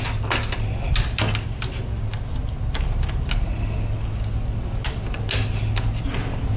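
Irregular light clicks and taps of a screwdriver and plastic wire-harness connectors on a plasma TV's circuit board as the board is fitted back in place, about half a dozen, the sharpest late on, over a low steady hum.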